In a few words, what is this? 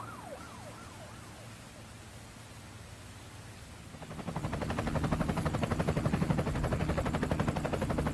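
siren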